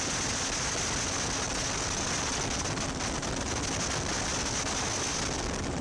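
Ultralight aircraft's engine and propeller running steadily in flight, heard from on board as a constant low hum under loud rushing wind on the microphone.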